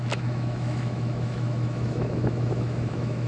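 Steady low engine drone, with a single sharp click just under half a second in.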